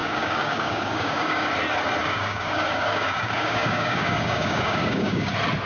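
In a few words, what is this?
pile-boring rig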